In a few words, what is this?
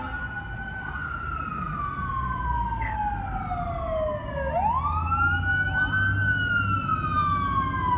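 fire engine siren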